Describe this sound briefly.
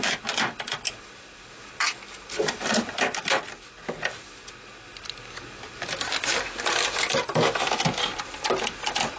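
Irregular clicks, knocks and scraping from handling the plastic and metal case of an HP all-in-one computer and driving its screws back in with a hand screwdriver.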